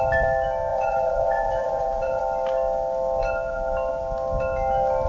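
Metal wind chimes ringing in the wind: several tones struck at uneven moments, overlapping and ringing on. Wind rumbles on the microphone underneath, in stronger gusts near the end.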